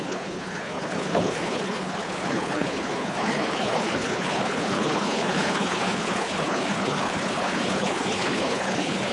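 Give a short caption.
Yamaha 250 outboard motor running at speed with a steady drone, over the rush of waves, wake spray and wind.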